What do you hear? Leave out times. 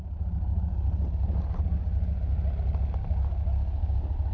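Small single-engine propeller plane's engine idling on the ground, a steady low rumble mixed with propeller wash on the microphone.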